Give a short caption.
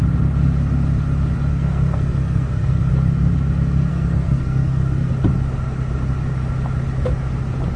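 Jeep Wrangler's engine and drivetrain running steadily at low speed as it crawls along a rocky dirt trail.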